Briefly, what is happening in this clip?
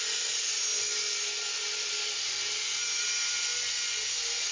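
Two clicks.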